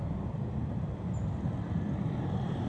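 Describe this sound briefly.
Steady rumble of road traffic: cars, motorbikes and a city bus running around a roundabout.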